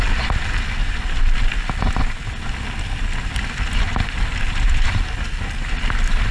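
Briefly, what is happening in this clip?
Mountain bike descending a rocky gravel trail, heard from a body-mounted action camera: tyres crunching over dirt and stones, the bike and mount rattling with many sharp knocks, and wind rumbling on the microphone.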